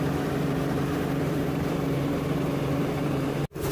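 Electric rice-hulling machine running steadily with a low, even hum. The sound breaks off abruptly for a moment near the end.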